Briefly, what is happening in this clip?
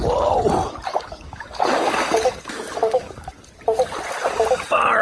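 Splashing of a person moving through shallow creek water, with a couple of louder splashes early on and a running-water background, mixed with short wordless vocal sounds from the bather in the cold water.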